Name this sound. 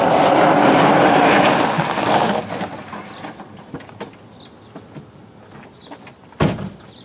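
car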